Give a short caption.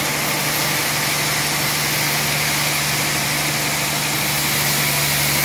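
Band sawmill running and sawing through a suar (rain tree) log: a steady machine hum under a constant hiss of the blade in the wood.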